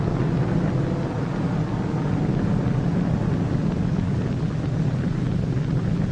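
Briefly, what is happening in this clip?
Steady low rumble of a propeller airplane's engines in flight.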